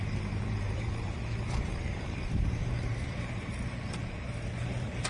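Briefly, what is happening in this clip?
Steady low drone of running machinery, with a few faint light clicks.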